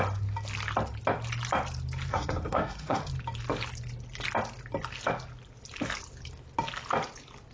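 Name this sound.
hands mixing food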